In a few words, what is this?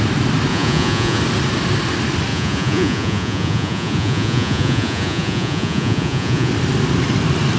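motorbike traffic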